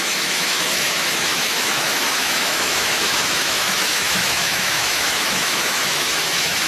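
Heavy rain and strong wind of a storm, a loud, steady rushing hiss with no separate impacts standing out.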